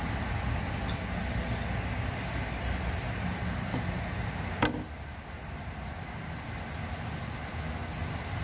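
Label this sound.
vehicle engine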